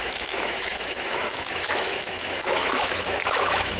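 Fishing reel's drag clicking in short, irregular runs as a small hooked fish pulls line against it; the drag is set half loose.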